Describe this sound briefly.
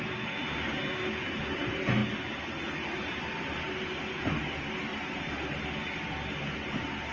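Motor-driven truck-loading belt conveyor running steadily with a machine hum as it carries rubber tyres down the belt.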